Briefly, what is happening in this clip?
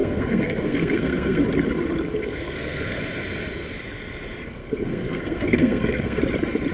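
Scuba diver breathing through a regulator underwater.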